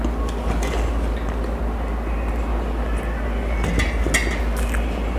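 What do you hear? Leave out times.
Eating sounds: pav bread dipped into bhaji in a steel bowl and chewed, with scattered small clicks and clinks against the steel.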